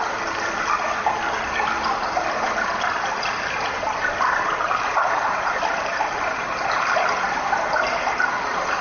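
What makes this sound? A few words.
water sound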